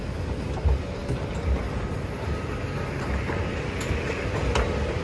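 Singapore MRT train running: a steady rumble with uneven low thuds, a faint steady hum, and a few light clicks near the end.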